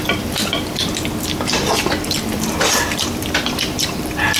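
Close-up eating sounds of several people eating beef shank and bone-marrow soup: scattered wet smacks, slurps and short clicks, with a light clink of a spoon against a bowl.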